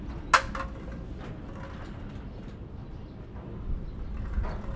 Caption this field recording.
The sound of the wind, On the streets of a small village, Zoom H6 MS